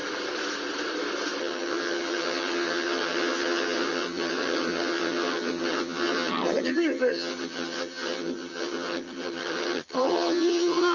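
Radio static: a steady hiss with faint snatches of voices, and warbling whistles that glide in pitch about six seconds in and again near the end. The sound briefly cuts out just before the end.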